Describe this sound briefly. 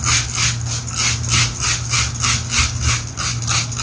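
Hand trigger spray bottle misting water onto cloth laid on an ironing board, dampening it for ironing.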